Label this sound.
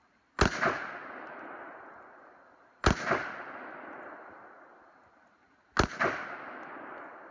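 rifle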